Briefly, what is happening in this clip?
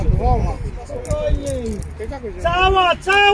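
Voices shouting across a football pitch during play.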